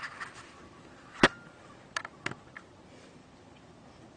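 Handling noise of a dash-mount siren amplifier: a brief rustle, then one sharp knock and three lighter clicks.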